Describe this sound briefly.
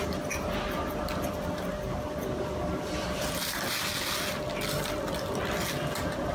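Hands working the soil and root ball of a mini bonsai over a plastic bag: soil crumbling, plastic rustling and small scattered clicks.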